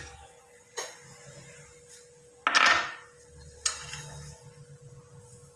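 Steel cleaver knocking and scraping on a wooden chopping block as chopped spring onions are gathered up on the blade, with a few sharp knocks and one loud scrape about two and a half seconds in. A faint steady hum runs underneath.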